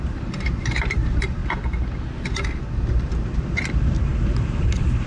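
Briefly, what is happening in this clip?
Sharp plastic clicks, taps and rattles of wires as a controller and battery balancer are pushed back into an e-bike's frame compartment and its plastic cover plate is pressed shut, in two bunches.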